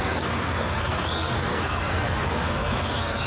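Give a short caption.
Small birds chirping in short rising and falling calls, on and off, over a steady low background hum.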